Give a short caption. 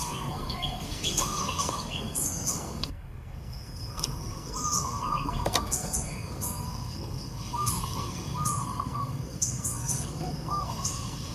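Several birds chirping and calling, with short repeated notes and quick trills, over a steady outdoor background.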